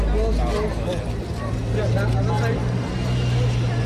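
People talking over a steady low engine drone from a nearby vehicle.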